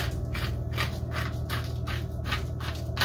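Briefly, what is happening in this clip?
Pepper grinder being twisted to crack black pepper.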